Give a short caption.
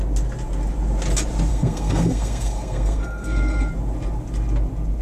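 Steady low rumble of a gondola cabin riding up its cable.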